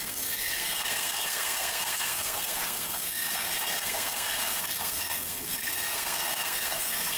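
Steady hissing rush of pressurised air and oil flowing out through the held-open valve of a homemade fire-extinguisher engine pre-oiler, its tank nearly empty of oil.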